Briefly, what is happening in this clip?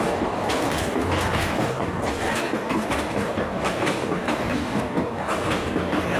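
Train wheels clattering over rail joints, a dense, steady run of clicks over a rolling rumble.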